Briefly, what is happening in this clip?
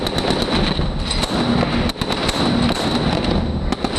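Mark 38 25 mm naval gun, an M242 Bushmaster chain gun, firing repeated bursts of rapid single shots.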